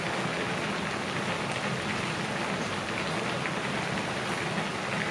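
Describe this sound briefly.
Udon broth boiling hard in a disposable aluminium pan on a portable gas stove: steady bubbling and spattering, with many small pops.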